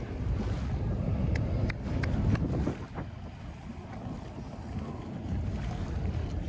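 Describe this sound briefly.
Wind buffeting the microphone over choppy ocean water, a steady low rumble.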